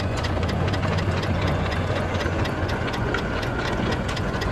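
Single-cylinder vertical model steam engine (a Stuart Williamson) running in steam, giving a rapid, even light ticking over a faint low hum.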